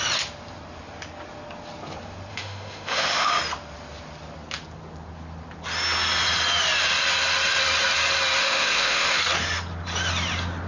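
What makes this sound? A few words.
cordless drill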